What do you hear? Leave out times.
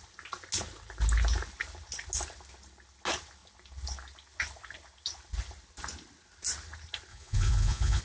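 Battered green chillies deep-frying in hot oil, the oil crackling and popping irregularly.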